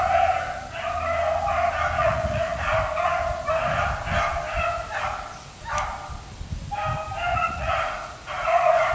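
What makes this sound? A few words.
beagle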